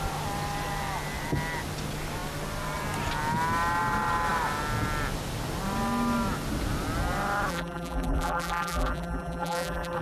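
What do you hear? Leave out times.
A cattle herd of cows and calves mooing and bawling.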